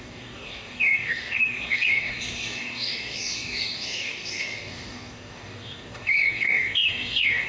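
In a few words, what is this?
songbird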